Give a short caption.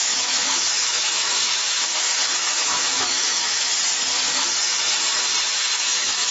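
Sandblasting gun in a blast cabinet hissing steadily as it blasts abrasive onto a metal lever handle.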